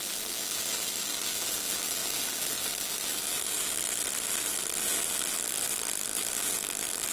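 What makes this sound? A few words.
welding arc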